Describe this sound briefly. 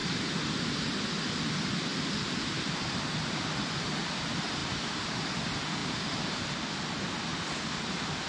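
Steady tropical forest ambience: an even rushing hiss.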